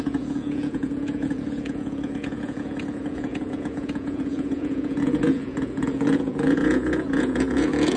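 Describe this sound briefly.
Race snowmobile engine running steadily, with light clatter over it.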